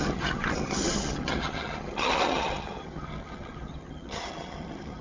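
A distressed man breathing heavily through his nose and mouth, with one loud, sharp exhale about two seconds in.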